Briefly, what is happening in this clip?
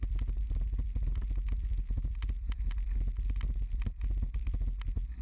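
Heavy steady rumble with constant irregular rattling jolts from a handlebar-mounted camera as the bicycle rolls over cobblestones, with wind buffeting the microphone.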